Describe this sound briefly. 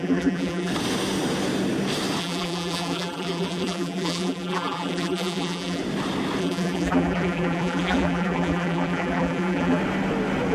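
Semi truck fully engulfed in fire: a steady roar of flames over the constant drone of a running engine with a steady low hum.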